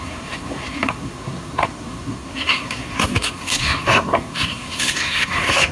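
Paper pages of a softcover workbook being turned by hand. A couple of faint ticks come first, then a run of rustling page flips from about two and a half seconds in.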